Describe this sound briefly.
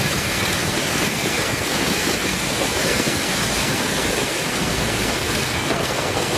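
Small ride-on car driven around an indoor track.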